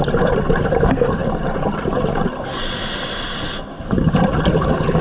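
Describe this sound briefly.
Scuba diver breathing through a regulator underwater.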